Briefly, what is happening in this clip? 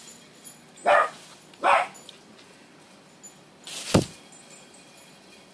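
Small dog barking.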